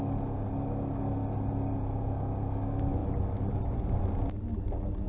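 Side-by-side UTV's engine running steadily as it drives a rough dirt logging road, heard from on board. The engine note changes briefly a little past four seconds in.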